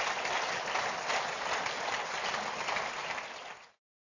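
Audience applauding steadily, a dense crackle of many hands clapping, which ends abruptly near the end.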